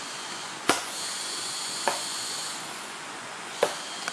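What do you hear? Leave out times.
Long-handled knife chopping into bamboo.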